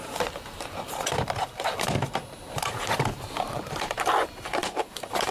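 Handling noise: about a dozen irregular clicks and small knocks with some rustling, as small objects are fumbled with by hand.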